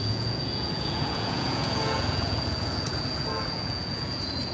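Road traffic rumbling steadily, with a motorbike passing on the road, and a steady high-pitched whine underneath.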